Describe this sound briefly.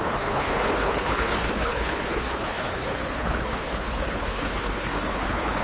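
Steady road traffic noise: a continuous rush of passing vehicles over a low engine rumble.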